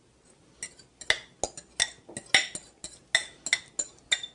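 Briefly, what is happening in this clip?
Metal fork tapping and scraping against a glass bowl as mashed banana is knocked out into the batter.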